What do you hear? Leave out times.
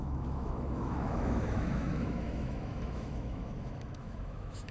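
A car drives past on the road.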